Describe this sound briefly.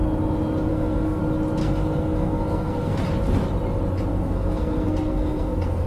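Diesel engine of a 2000 MAN A23 NG313 articulated city bus idling while parked, running steadily.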